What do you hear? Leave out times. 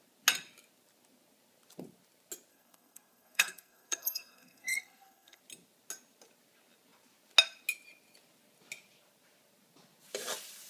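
Metal fork clinking and tapping against a glass pie dish a dozen or so times while pressing bread into the egg mixture.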